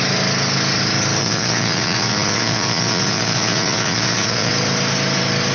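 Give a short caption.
Motorized outrigger boat (bangka) under way, its engine running loudly and steadily with no change in speed, over a constant hiss.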